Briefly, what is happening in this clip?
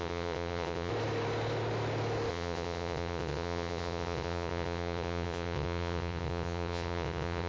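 John Deere 540E cable skidder's diesel engine running steadily under load while skidding a log, heard from the operator's seat.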